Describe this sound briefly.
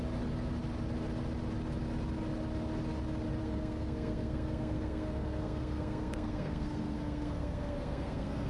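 Inside a Volvo B7TL double-decker bus on the move: the engine's radiator cooling fan whines steadily, like a hoover, over the engine and road noise.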